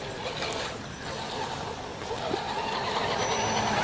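Electric motor and geartrain of a radio-controlled scale crawler truck whining as it climbs over a dirt mound, the sound growing louder in the second half.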